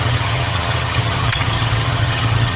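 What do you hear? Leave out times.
A steady low mechanical hum under a constant hiss.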